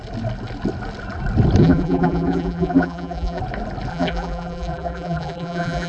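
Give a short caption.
Underwater sound of a scuba dive: the bubbles of a diver's breathing gurgling.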